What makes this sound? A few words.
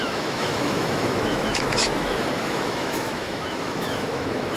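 ocean waves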